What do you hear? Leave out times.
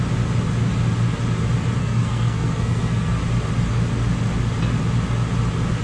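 Steady low mechanical hum with an even hiss of moving air, as from a running fan, holding level throughout.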